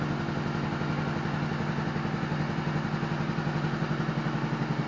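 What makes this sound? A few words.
motorcycle engine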